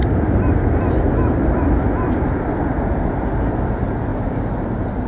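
Boeing 767-300 airliner's twin General Electric CF6-80C2 turbofans at takeoff climb thrust: a steady, low rumble of jet noise that eases slightly as the aircraft climbs away.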